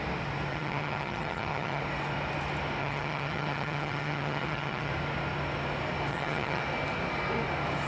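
Jet engines of a taxiing Airbus A320-family airliner running at low taxi power: a steady rumble with a faint high whine held throughout.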